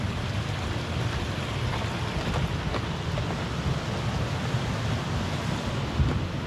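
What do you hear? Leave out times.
Steady rushing of a waterfall and its rocky stream, with a few faint knocks of footsteps on rock.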